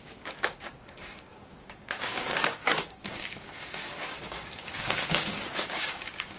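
Packaging being handled: a polystyrene foam block scraping and rubbing against a cardboard shipping box as it is lifted out, with cardboard rustling. A few light knocks at first, then irregular bursts of scraping and rustling from about two seconds in.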